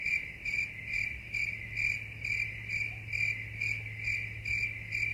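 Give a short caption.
Crickets chirping faintly in a steady, even pulse, with a low hum beneath.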